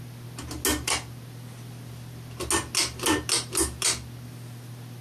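Pull-chain switch of a Harbor Breeze Vue ceiling fan clicking as the chain is pulled. There are two clicks about half a second in, then a quick run of six clicks, about three a second, starting the fan.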